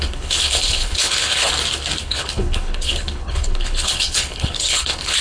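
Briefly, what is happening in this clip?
Foil wrapper of a 2015 Panini Prism baseball card pack crinkling irregularly as it is handled and opened, with cards rustling against each other.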